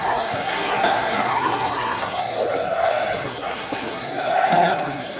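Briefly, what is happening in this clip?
Basketball dribbled on a hardwood gym floor.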